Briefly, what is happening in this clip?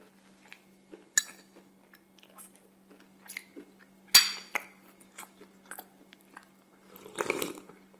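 Close-miked chewing of a crisp waffle cone: irregular crunches and small crackles, with a few louder sharp cracks, over a faint steady low hum.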